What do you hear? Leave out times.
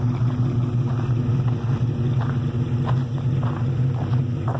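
Truck engine running steadily at idle, an even low-pitched hum with no revving.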